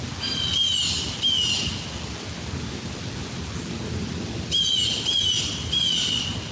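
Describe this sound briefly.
A songbird singing.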